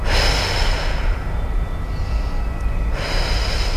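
A woman breathing close to a clip-on microphone: one long airy breath starting about a quarter second in, and another about three seconds in.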